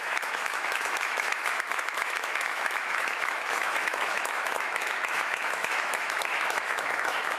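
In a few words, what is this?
audience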